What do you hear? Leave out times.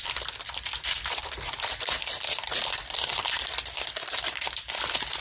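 Trading card pack wrapper being torn open and crinkled.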